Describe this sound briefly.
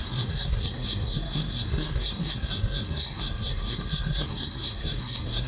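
Night insects singing.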